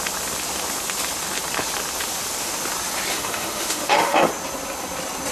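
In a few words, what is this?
pot lid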